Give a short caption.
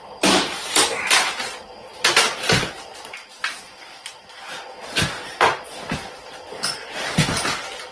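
Scattered knocks, clunks and clicks of a tire-and-wheel assembly and its mounting being handled on a wooden frame.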